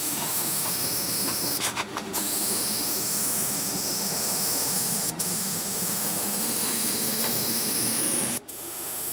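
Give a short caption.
Aerosol spray paint can spraying onto a wall in long, steady hisses.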